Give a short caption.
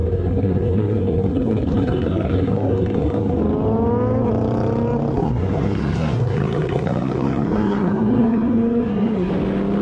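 Motorcycle engine under way, its pitch climbing through each gear and dropping sharply at each shift, over steady wind noise.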